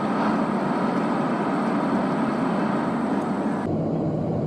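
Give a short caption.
Jet engine and airflow noise heard from a window seat inside a Boeing 737 cabin, in several short clips joined with abrupt cuts: a low rumble.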